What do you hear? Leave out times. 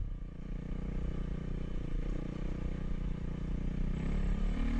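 Dirt bike engine running under way on a rough dirt trail, its pitch rising and falling again and again as the throttle opens and closes.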